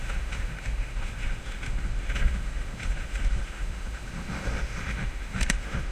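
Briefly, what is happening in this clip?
Mountain bike descending a rough dirt trail: tyres rumbling over the ground, the bike rattling, and wind buffeting a helmet-mounted camera. Several sharp knocks from bumps.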